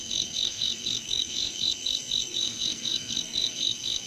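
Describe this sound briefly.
Night insect chorus of crickets.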